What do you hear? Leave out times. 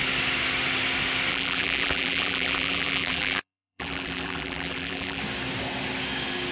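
Steady hiss and hum of machinery, like a fan, with a few short sharp clicks of metal being handled while a seal is fitted to a hydraulic cylinder piston.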